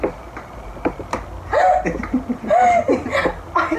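Laughter in short, high-pitched bursts: one about two seconds in, another a second later, and a third near the end.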